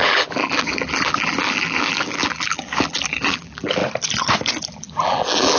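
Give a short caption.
Close-miked eating of cold raw-fish soup with noodles.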